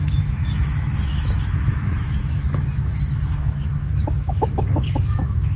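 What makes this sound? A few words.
chicken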